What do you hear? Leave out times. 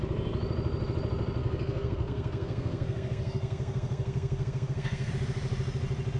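KTM Duke 200's single-cylinder four-stroke engine idling steadily with an even, rapid pulse, held at idle while its exhaust is sampled for an emissions (PUC) test.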